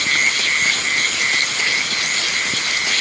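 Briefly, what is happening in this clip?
Night chorus of frogs and insects.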